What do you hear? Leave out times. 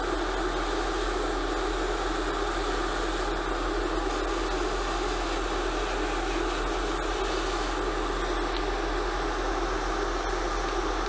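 Airbrush spraying weathering paint: a steady hiss of compressed air whose high end changes a few times, with a steady low hum underneath.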